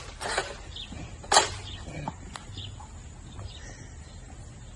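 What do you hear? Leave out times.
Flat-coated retriever puppies yipping a few times in short, sharp cries.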